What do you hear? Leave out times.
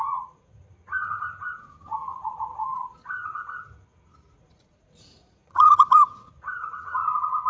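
Zebra dove singing loudly.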